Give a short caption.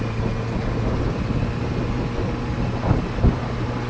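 A high-mileage Yamaha motorcycle's engine running steadily while riding.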